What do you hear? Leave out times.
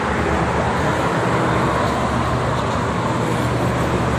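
Steady highway traffic from trucks and cars passing on a multi-lane toll road.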